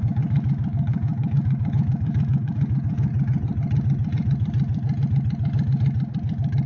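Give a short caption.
An engine or motor running steadily with a low, even hum at a constant pitch.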